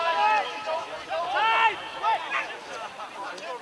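Voices shouting and calling out indistinctly in several bursts, with no clear words.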